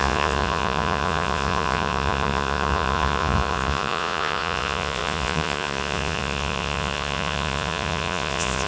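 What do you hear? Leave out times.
JCB 210S backhoe loader's diesel engine running steadily while the backhoe is worked.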